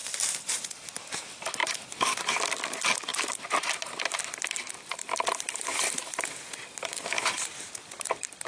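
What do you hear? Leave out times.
Small campfire of dry fir twigs burning, crackling with dense, irregular pops.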